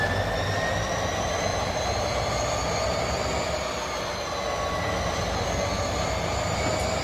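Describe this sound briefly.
Steel wheels squealing on curved track as the dead steam locomotive is towed, several high tones wavering slowly in pitch, over the low running of the diesel switcher.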